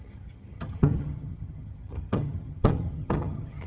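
Door of a 1969 Plymouth Barracuda being shut: a sharp clunk about a second in, then three lighter knocks.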